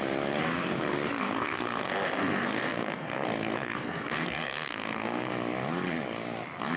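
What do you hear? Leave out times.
Motocross bike engines revving up and down as they race around the track, their pitch rising and falling constantly. The sound changes abruptly a couple of times.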